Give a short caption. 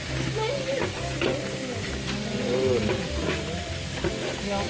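Tap water running and splashing into a stainless-steel sink full of live blue crabs, with scattered sharp clicks and scrapes of crab shells and claws against each other and the steel.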